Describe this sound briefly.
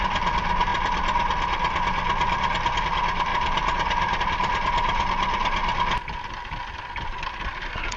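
Small fishing boat's engine running steadily with a held hum.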